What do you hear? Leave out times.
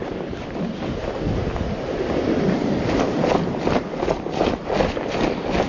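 Wind buffeting the microphone in gusts, with footsteps on concrete and scattered knocks and clicks from carried gear as someone walks along a breakwater.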